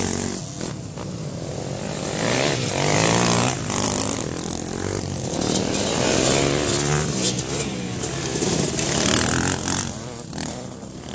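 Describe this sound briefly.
Several dirt bike engines revving hard as the bikes pass one after another through a corner, each engine note rising and falling as it accelerates, with the loudness swelling and fading as each bike goes by.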